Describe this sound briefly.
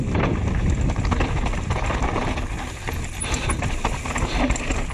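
Mountain bike descending a rocky scree trail at speed: tyres crunching over loose stones while the chain and frame rattle in a dense run of clicks and knocks, over a steady low wind rumble on the microphone.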